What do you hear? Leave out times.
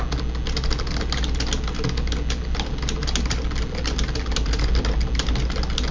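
Typing on a computer keyboard: quick runs of key clicks broken by short pauses, over a steady low hum.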